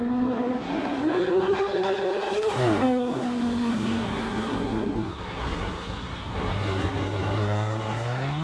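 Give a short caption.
Several performance cars accelerating past one after another, their engines revving up and dropping back through the gear changes.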